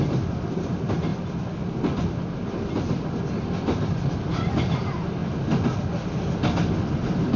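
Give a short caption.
Diesel multiple unit running at speed, a steady rumble with the wheels clicking irregularly over the rail joints.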